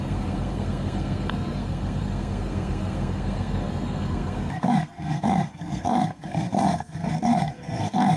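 A steady low rumbling noise, then, about four and a half seconds in, a leopard's rasping sawing call: a run of about six harsh, evenly spaced grunts, roughly one and a half a second.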